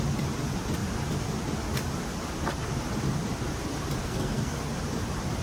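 Heavy rain falling steadily, a constant rushing hiss with a few sharper drop hits close by.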